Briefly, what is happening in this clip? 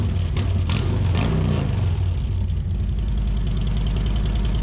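Harley-Davidson Road Glide's Milwaukee-Eight 114 V-twin breathing through new Rinehart 4.5-inch slip-on mufflers.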